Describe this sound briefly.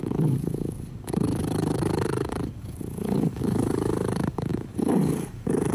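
Black-and-white domestic cat purring loudly close to the microphone, the purr swelling and fading with each breath in and out.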